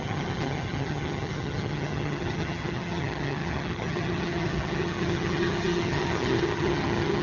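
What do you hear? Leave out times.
JR 205-series electric commuter trains running through a station: heavy rumble of wheels on rail with a motor whine that rises in pitch as a train accelerates.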